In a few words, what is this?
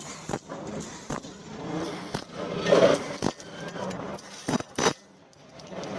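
socket wrench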